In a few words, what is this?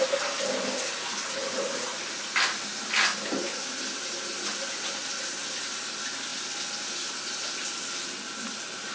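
water tap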